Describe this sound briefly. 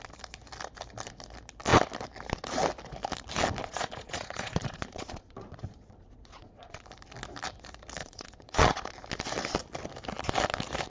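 Trading card pack wrappers being torn open and crinkled by hand, in repeated bursts with short pauses between packs.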